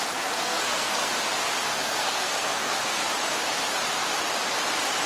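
Steady, even rushing hiss of outdoor background noise, with one short faint click near the end.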